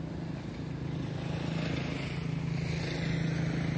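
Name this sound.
engine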